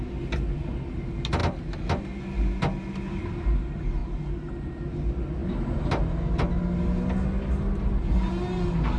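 Electric forklift truck running, with a steady low hum and rumble from its drive and hydraulics, broken by several sharp clunks and knocks from the forks and mast as it handles a load of OSB.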